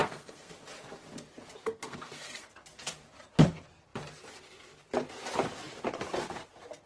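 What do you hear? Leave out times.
Cardboard scraping and rustling as a boxed LEGO set is slid out of a cardboard mailer and handled.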